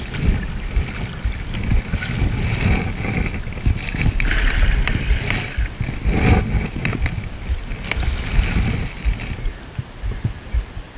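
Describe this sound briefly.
Selway Fisher Wren canoe being paddled: the paddle dips and pulls through calm water and water washes along the hull, with some wind on the microphone.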